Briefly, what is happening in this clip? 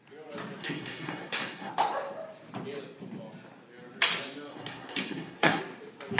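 Irregular knocks and thuds of a longsword sparring bout, a dozen or so sharp strikes at uneven intervals as blades meet and feet hit the floor, with faint breath or voice sounds between them.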